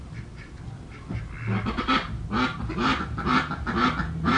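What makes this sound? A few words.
duck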